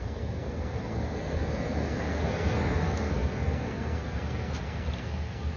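Steady wind noise with a low rumble on the microphone over the wash of surf, swelling a little about two to three seconds in.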